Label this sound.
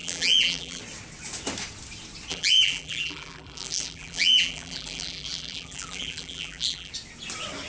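cockatiel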